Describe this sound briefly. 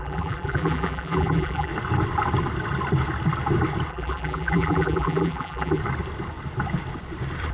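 Water slapping and splashing irregularly against the hulls of a sailing kayak catamaran, two kayaks joined by a frame, as it moves through small waves.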